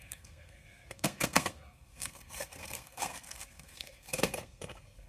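A series of sharp clicks and knocks: a quick cluster about a second in, then single ones every half second or so.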